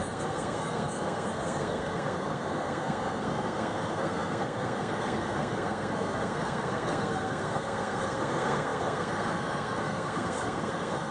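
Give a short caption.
Freight train's hopper wagons rolling steadily across a high concrete viaduct, a continuous even rumble of wheels on rail with no locomotive horn.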